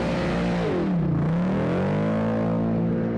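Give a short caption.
540 cubic inch big-block V8 in a 1970 Jaguar XJ6 revving hard during a burnout.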